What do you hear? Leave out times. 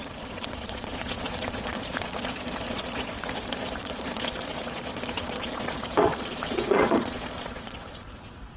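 Eggplant and tomato stew simmering in a pan, a steady bubbling hiss, with a few sharp clinks and knocks of cookware.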